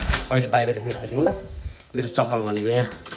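Mostly speech in a small indoor space, with a low thump about three-quarters of half a second in and a short knock near the end.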